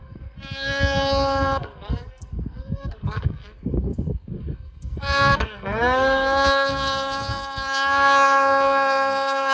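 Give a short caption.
Snowmobile engine revving hard while the sled ploughs through deep powder. It holds a high, steady pitch for long stretches, and the pitch dips briefly several times and climbs back up as the throttle eases and opens again.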